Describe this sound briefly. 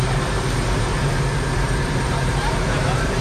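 Diesel passenger train idling at the platform: a steady low engine hum, with voices talking over it.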